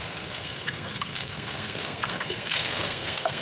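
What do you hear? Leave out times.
Irregular patter and light taps of water being sprinkled onto grass and bare feet moving over it.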